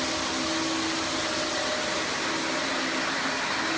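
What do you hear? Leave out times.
ROLL Bausauger 2300 construction vacuum running steadily, pulling sanding dust through a cyclone pre-separator: a continuous rushing noise with a steady low hum.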